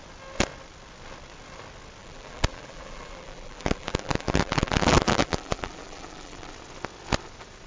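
Steady hiss on an FPV quadcopter's flight recording, broken by sharp crackles and pops that come thickest a little past the middle.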